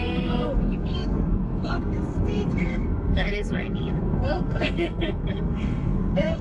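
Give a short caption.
Women talking inside a moving car, over steady low road and engine noise in the cabin.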